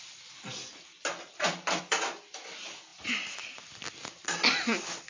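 Steel spatula scraping and clinking against a steel kadai as thick chicken masala is stirred, with a run of sharp scrapes about one and a half seconds in. A voice speaks briefly near the end.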